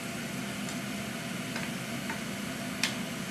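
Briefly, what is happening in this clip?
Eggplant and blended tomato sizzling in a nonstick frying pan as they are stirred with a spatula, with a few short clicks of the spatula knocking against the pan.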